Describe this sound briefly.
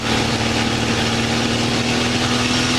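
CubCrafters NX Cub's piston engine and propeller running at takeoff power during the takeoff roll, heard inside the cockpit. A steady drone whose pitch creeps slightly upward as the aircraft gathers speed.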